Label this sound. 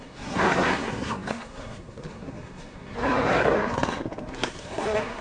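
sponge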